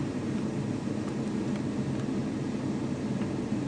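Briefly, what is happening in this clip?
Fast floodwater rushing steadily over a flooded low-water creek crossing, making a constant low rushing noise with no breaks.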